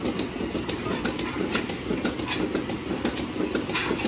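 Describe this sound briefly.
Milking-parlour machinery running: a steady, rapidly fluttering drone with frequent sharp clicks and hisses from the milking units as clusters are put on the cows.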